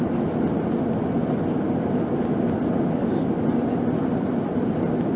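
Steady cabin noise of an Airbus A319 in its climb after takeoff: a low, even rush of jet engines and airflow, heard inside the passenger cabin.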